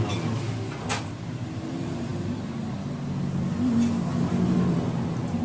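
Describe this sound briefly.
A steady low motor hum, with a few light, sharp metallic clicks as the parts are handled.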